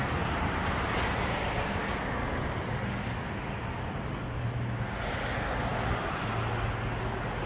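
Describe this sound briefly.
Road traffic.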